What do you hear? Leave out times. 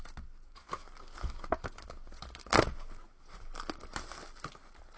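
Foil hockey card pack wrappers crinkling and tearing as packs are handled and torn open by hand, with a few sharp knocks along the way.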